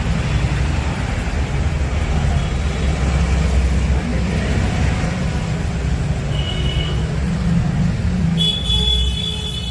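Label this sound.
road traffic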